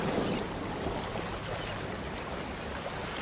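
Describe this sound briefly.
Ocean surf breaking and washing in over the shallows: a steady rush of water noise whose level and character change abruptly a couple of times.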